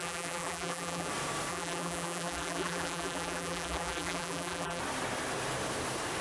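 Steady hum and hiss of a factory packing line: carton case-sealing machinery and powered roller conveyors running continuously.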